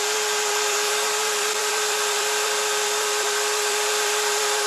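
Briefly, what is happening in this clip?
A few handling clicks.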